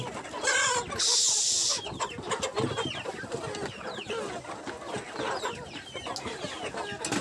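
Chickens clucking and peeping in many short calls as feed is put down, with a short loud rustling hiss about a second in.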